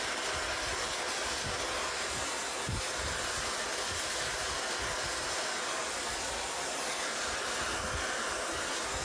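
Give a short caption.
Hose-fed gas torch burning with a steady roaring hiss as its flame heats the car's bare steel body panel for lead tinning. Irregular low thumps come through it.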